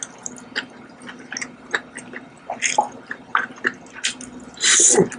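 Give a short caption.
Close-miked wet chewing and lip smacking of seared scallops in herb oyster sauce, many small wet clicks over a faint steady hum.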